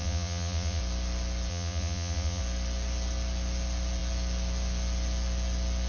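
Steady electrical mains hum with several steady overtones, over a faint even hiss.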